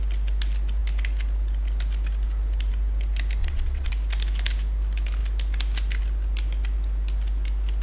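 Computer keyboard keys clicking as a line of text is typed, irregular keystrokes about three a second, over a steady low hum.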